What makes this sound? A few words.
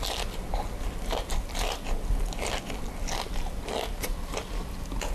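chewing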